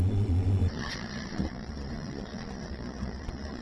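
A train running, heard from on board: a loud, pulsing low rumble of wind buffeting the microphone, which cuts off about a second in to a quieter, steady running rumble of the train.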